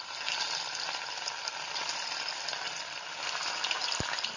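Breadcrumb-coated paneer cubes deep-frying in hot ghee in a kadai: a steady sizzle with fine crackling.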